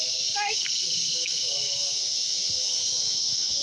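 A chorus of insects trilling in a steady, high-pitched drone that never breaks.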